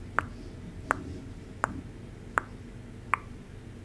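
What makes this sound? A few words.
mouth clicks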